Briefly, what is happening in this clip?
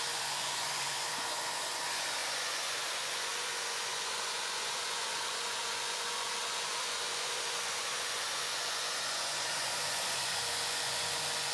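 Skil 7-amp half-inch corded drill motor driving a converted outboard lower unit and propeller, running steadily at full speed out of the water with a loud whine.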